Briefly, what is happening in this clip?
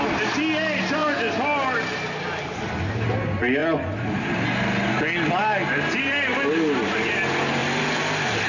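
Street cars racing on an oval track, their engines running hard under acceleration, mixed with spectator voices.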